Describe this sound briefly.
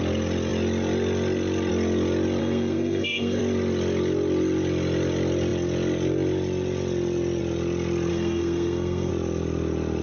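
Motorcycle engine running steadily while riding along at an even pace, heard from the passenger seat of the moving bike.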